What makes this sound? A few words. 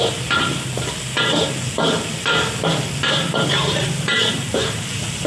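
stir-frying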